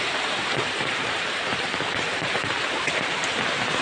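Steady hiss of rain, with scattered sharper drops striking leaves, a handful of them over the few seconds.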